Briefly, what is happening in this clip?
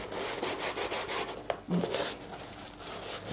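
A hand rubbing and pressing paper onto glued cardboard in scratchy strokes, with a few sharp knocks from the box being handled.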